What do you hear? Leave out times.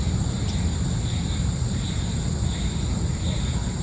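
Ambient field sound: a steady high insect drone over a constant low rumble, with scattered faint bird chirps.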